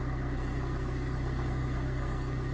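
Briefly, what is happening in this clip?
Car engine idling steadily, heard from inside the stationary car's cabin.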